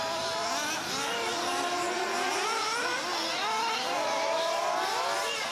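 Several 1:8 scale nitro off-road buggies racing together, their small two-stroke glow engines whining and revving up and down at overlapping pitches, rising and falling as the cars brake and accelerate.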